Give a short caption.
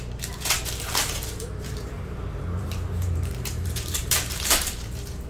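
Panini Mosaic basketball card pack wrappers being crinkled and torn open by hand, with the cards being handled. There are several sharp rustles.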